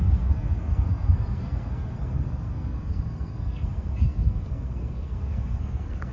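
Outdoor ambience: a steady low rumble, with a few faint bird chirps about three and a half seconds in.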